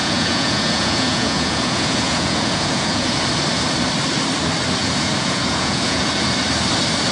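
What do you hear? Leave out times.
Eurocopter EC135 air-ambulance helicopter on the ground with its turbines running and rotor turning: a steady rotor whoosh with a high turbine whine.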